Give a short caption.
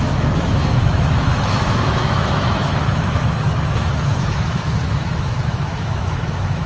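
Steady low rumble of outdoor background noise, with a softer hiss above it that swells and fades a few times.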